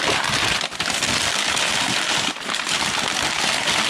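Hands crumpling and rustling packing paper while unwrapping a wrapped dish: a dense, continuous crinkling with brief lulls.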